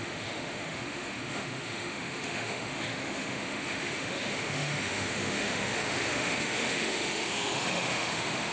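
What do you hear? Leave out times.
Steady street traffic: vehicle engines running and passing.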